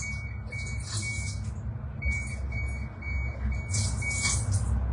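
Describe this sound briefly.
Kitchen tap running in uneven spurts as pistachios are rinsed under it, with a faint high whistle that comes and goes.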